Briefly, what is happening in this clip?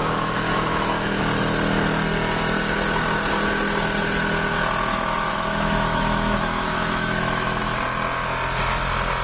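Electric jigsaw cutting a circular hole through plywood siding.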